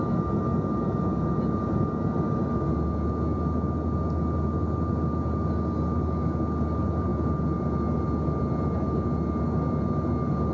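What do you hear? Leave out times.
Cabin noise inside a Bombardier CRJ900 regional jet in flight: a steady rush of airflow and its rear-mounted General Electric CF34 turbofan engines.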